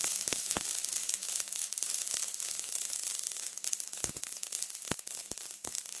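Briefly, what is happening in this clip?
MIG welding arc crackling and hissing with sharp pops of spatter, running a vertical weld bead on steel.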